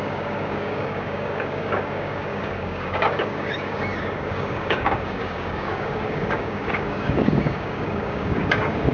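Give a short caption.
ACE backhoe loader's diesel engine running steadily as the backhoe arm digs soil and stones.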